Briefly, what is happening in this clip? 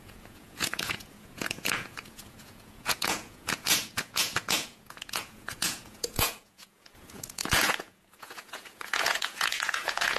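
Kinder Joy plastic eggs handled in short separate crackles and clicks with pauses between.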